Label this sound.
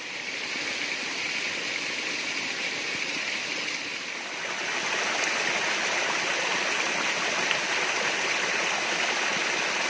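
water spout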